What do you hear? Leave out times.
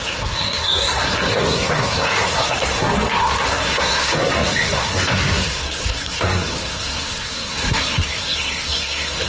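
A steam locomotive tender fills from a water tower spout with a steady rushing noise.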